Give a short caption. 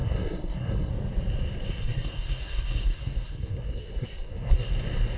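Wind buffeting the microphone of a helmet-mounted action camera, a steady low rumble, with the hiss of skis sliding over packed piste snow.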